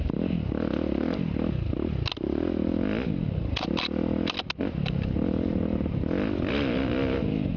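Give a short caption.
KTM 305 SX-F four-stroke single, an HT Racing big-bore engine, revving up and down again and again under throttle on tight trail, heard close from the onboard camera. Sharp clicks and knocks come through here and there.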